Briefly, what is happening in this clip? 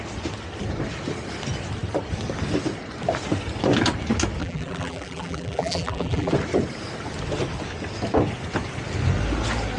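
Wind buffeting the microphone and water slapping against the hull of a small outboard boat on open water, in uneven gusts and knocks.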